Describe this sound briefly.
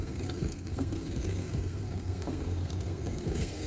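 Beef kalbi sizzling on a tabletop yakiniku grill as slices are laid on with metal tongs, with light clicks of the tongs throughout. A steady low hum runs underneath.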